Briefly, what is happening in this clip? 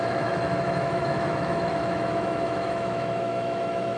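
Precision Matthews PM-935TV milling machine running steadily.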